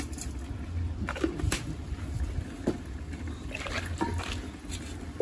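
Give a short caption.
Cooking sounds: a handful of light knocks and clinks of utensils on a pot, scattered irregularly, over a steady low rumble.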